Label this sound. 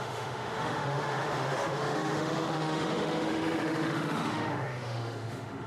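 truck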